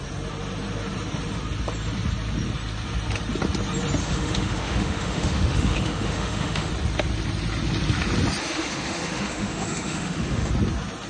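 Heavy earthmoving machinery working: a large diesel engine running under load, with a few sharp metallic clanks along the way.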